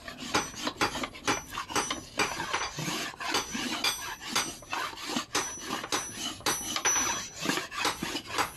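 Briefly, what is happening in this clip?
Knife shaving and scraping along a wooden mandau (machete) replica blade being carved by hand: a long run of short, irregular scraping strokes.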